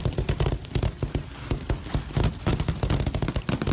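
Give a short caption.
Professional aerial fireworks display of 2.5- to 10-inch shells: a rapid, near-continuous barrage of mortar launches and shell bursts.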